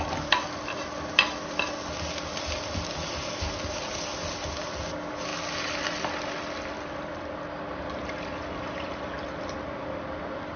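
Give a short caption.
Onions frying in butter in a pan on an induction cooktop.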